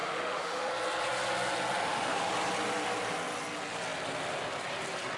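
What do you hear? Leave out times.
A pack of oval-track race cars running together past the grandstand.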